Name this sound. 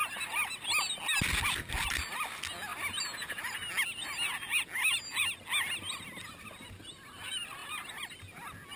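gull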